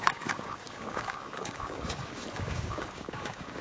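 Footsteps in snow, an uneven run of soft steps with small clicks and knocks, and low thumps on the microphone in the second half.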